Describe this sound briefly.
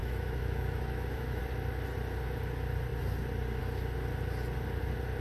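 An engine running steadily at idle: a constant, even hum with no change in speed.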